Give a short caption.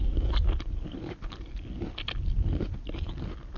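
Close-miked eating sounds: biting into and chewing pieces of pomelo flesh, with many small, sharp mouth clicks throughout.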